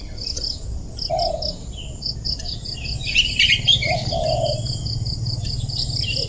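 Crickets chirping in a steady pulsing rhythm, about five chirps a second, with a short flurry of higher chirps about halfway through.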